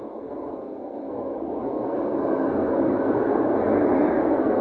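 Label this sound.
wind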